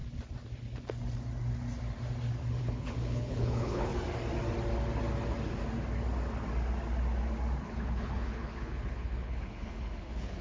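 A low, steady engine-like hum that grows louder about three and a half seconds in, with one sharp click about half a second in.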